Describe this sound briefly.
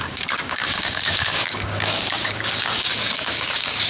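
Aerosol spray-paint can hissing in bursts, with several short breaks, as green paint goes onto a steel trailer frame.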